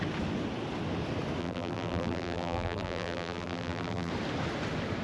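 Surf breaking and washing up over the sand, a steady rush, with wind buffeting the microphone.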